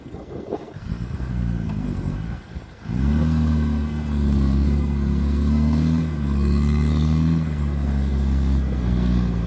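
Land Rover Discovery engine revving hard as its wheels spin in soft sand on a dune climb: the truck is digging in and stuck. A short rise and fall in revs comes first. About two and a half seconds in, the engine jumps to high revs and is held there, wavering slightly.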